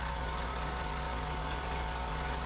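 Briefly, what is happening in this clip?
Gas engine of a 32-ton log splitter running steadily, driving its hydraulic pump as the ram splits a large round of firewood.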